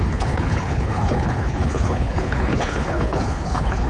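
Footsteps on a paved stone path, a string of irregular short taps, with indistinct voices of people in the background over a low steady rumble.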